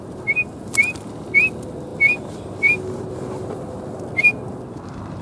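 Drake teal calling in flight: six short, rising whistled notes, most about half a second apart and the last after a pause, which the hunter names male garganey.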